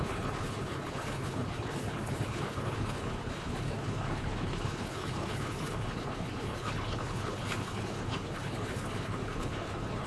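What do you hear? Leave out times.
A vehicle's engine idling with a steady low hum.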